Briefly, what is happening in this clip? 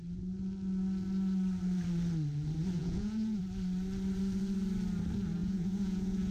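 GoPro Karma quadcopter's motors and propellers humming at a steady pitch, heard from its onboard camera over wind rush.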